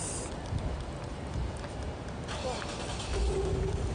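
City street traffic: a steady low rumble of passing vehicles, with a brief hiss in the first half second and a short steady tone near the end.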